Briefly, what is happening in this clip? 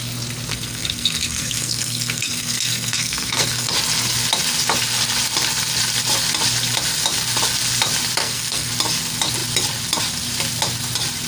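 Chopped red onion and garlic sizzling in hot oil in a wide metal wok, stirred with a metal spatula that scrapes and clicks against the pan now and then.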